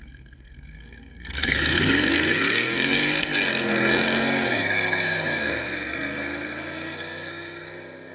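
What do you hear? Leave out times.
Chevrolet Camaro Z28's V8 through a loud Borla exhaust idling.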